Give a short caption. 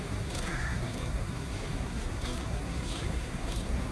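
Tabby kitten purring steadily while being stroked.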